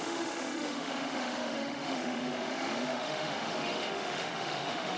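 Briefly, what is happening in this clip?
A pack of winged sprint cars' V8 engines racing on a dirt oval, a continuous loud blare whose pitch rises and falls in waves as the cars get on and off the throttle through the turns.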